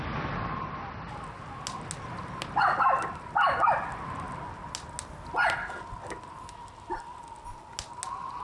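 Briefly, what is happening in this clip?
Ceramic bowls, spoons and pots being handled: a series of separate light clinks and knocks.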